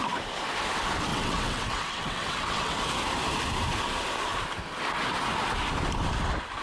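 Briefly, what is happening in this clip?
Wind buffeting the microphone: a steady rushing noise with gusty low rumble and a few brief lulls.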